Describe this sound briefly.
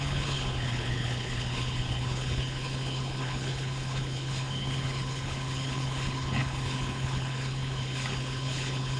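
Jet ski engine easing off, its note dropping.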